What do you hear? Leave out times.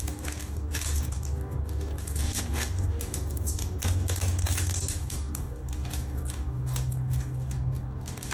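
Clear protective plastic film crinkling and tearing as it is peeled from a watch's metal bracelet and clasp, with many small irregular clicks and rattles of the bracelet links.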